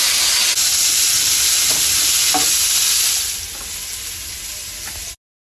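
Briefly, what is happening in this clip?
Pointed gourd (potol) slices sizzling in hot oil in a frying pan as they are stirred with a spatula.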